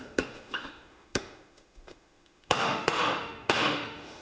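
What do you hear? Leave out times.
Bursts of sharp hammer taps, typical of tacking leather on a boot sole.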